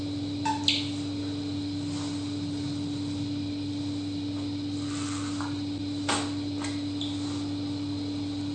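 Steady low electrical hum of room tone, with a few faint clicks and soft handling noises from a small plastic bottle being worked over a bare foot.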